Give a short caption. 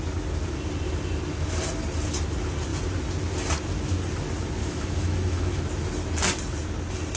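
Steady low hum, with a few short clicks and rustles from a sauna slim belt being wrapped and fastened around the waist.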